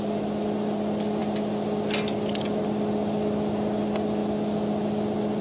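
Steady hum of the stick-welding machine running at idle, with no arc struck. A few light clicks of metal on metal come between one and three seconds in, and once more after four seconds.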